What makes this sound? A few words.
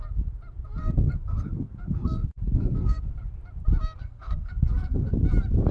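birds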